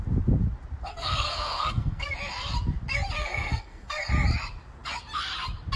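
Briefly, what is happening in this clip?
French bulldog's 'battle cry'.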